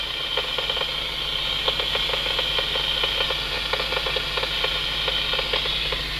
hosingen, centre d'intervention, signals and alarm sounds - hosingen, centre dintervention, radio communication
Here a short example of radio communication, a technique that is nowadays not so often in use anymore in the daily praxis of the operational briefings.
Hosingen, Einsatzzentrum, Funkverbindung
Hier ein kurzes Beispiel einer Funkverbindung, eine Technik, die heutzutage im täglichen Leben der Einsatzbesprechungen nicht mehr so oft genutzt wird.
Hosingen, centre d'intervention, communication radio
Maintenant un petit exemple de communication radio, une technique qui n’est plus aussi utilisée aujourd’hui dans la pratique des relations opérationnelles.